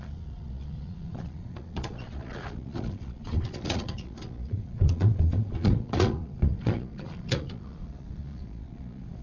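A steady low engine hum, with a run of sharp knocks and clatter from about one and a half seconds in to about seven and a half seconds in.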